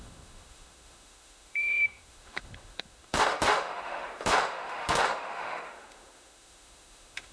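A shot timer gives one short beep, then a 9mm Smith & Wesson M&P pistol fires four shots: a quick pair, then two slower single shots about a second and half a second apart, each echoing briefly.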